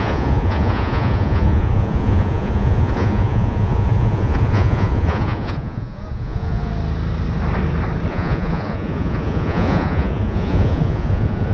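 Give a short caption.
Go-kart engine running at high revs, heard from a camera mounted on the kart.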